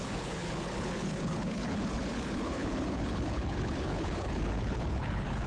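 Twin-engine jet airliner passing low overhead on its landing approach: a loud, steady engine roar.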